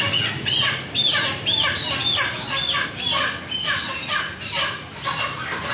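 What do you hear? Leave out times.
A flock of white broiler chickens squawking: a dense run of short, high calls that rise and fall, one after another, throughout.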